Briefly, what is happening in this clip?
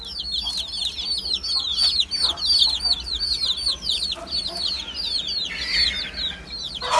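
A brood of Aseel chicks peeping without a break: a dense stream of high, short, downward-sliding chirps.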